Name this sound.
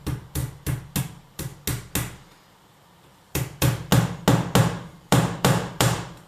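hammer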